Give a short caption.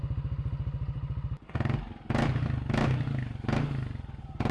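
Yamaha NMAX 155 scooter's single-cylinder four-stroke engine breathing through a newly fitted aftermarket stainless power pipe exhaust.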